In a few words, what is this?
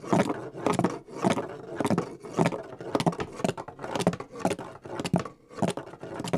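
white cane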